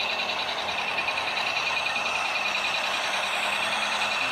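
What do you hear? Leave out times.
Model train running past close by on the layout track, with a steady, rapid, even clicking buzz.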